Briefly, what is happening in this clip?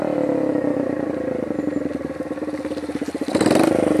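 Sachs MadAss 50's small single-cylinder four-stroke engine, its stock exhaust running without the silencer can, coming closer and louder with its pitch climbing and dipping several times.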